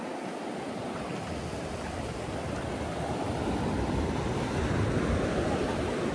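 Small ocean waves breaking and washing up over the sand in the shallows, a steady surf hiss that swells a little louder about halfway through.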